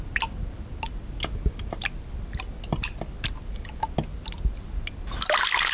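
Scattered light clicks and drips, then a short loud splash of liquid about five and a half seconds in.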